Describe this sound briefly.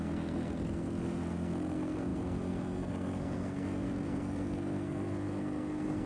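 Steady drone of a vehicle's engine at cruising speed, mixed with wind and road noise.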